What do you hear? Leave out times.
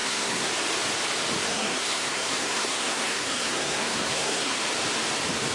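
Multi-tiered waterfall pouring over rock ledges into a pool: a steady, loud rush of falling water.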